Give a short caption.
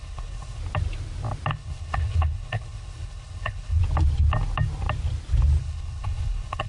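Water slapping and lapping against the hull of a small aluminium boat: low irregular thuds.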